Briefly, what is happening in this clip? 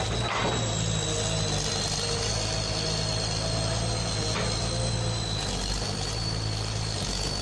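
Crawler excavator's diesel engine running steadily, with a thin high whine held over it and a few scattered knocks and cracks as the arm and bucket work.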